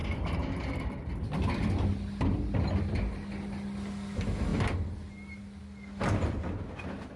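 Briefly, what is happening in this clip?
Rear-loader hopper of an electric garbage truck compacting bags.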